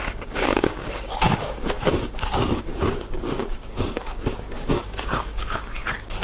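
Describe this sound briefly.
Solid ice being bitten and chewed: a continuous run of loud, irregular crunches and cracks.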